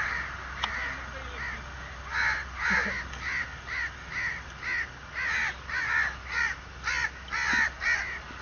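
A bird calling over and over, about two short calls a second.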